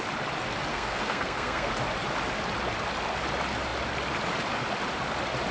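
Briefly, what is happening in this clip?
River rapids rushing: a steady, even roar of white water with no change in level.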